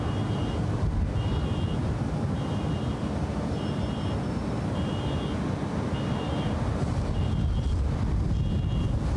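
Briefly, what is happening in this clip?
Jet engines of a departing Boeing 747 (VC-25A Air Force One) rumbling steadily as it climbs away, mixed with wind buffeting the microphone.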